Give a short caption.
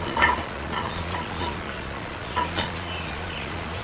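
Steel roller camshaft being eased by hand into the cam bearings of a Ford 460 big-block, giving scattered metallic clinks and taps as the lobes and journals touch the block, over a steady low hum.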